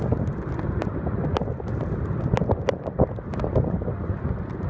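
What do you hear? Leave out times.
Snow avalanche pouring down the Gega waterfall together with its water: a steady, heavy rushing rumble, with frequent sharp clicks and wind on the microphone.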